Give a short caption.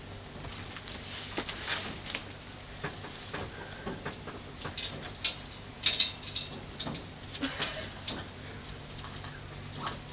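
Kinkajous clambering in a wire cage: claws scratching and gripping the wire mesh, with scattered clicks, rattles and rustles.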